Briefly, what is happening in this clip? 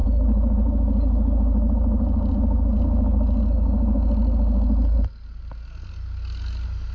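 Long-tail boat engine running with a low rumble.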